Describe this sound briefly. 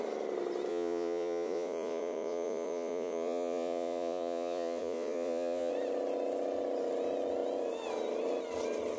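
Radio-controlled model dump truck loaded with mud, driving up a dirt slope.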